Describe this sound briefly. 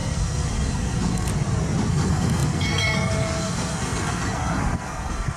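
Honda ADV150 scooter on the move: a steady rumble of engine, tyres and wind on the helmet microphone.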